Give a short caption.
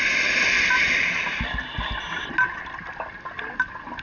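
Scuba regulator breathing heard underwater.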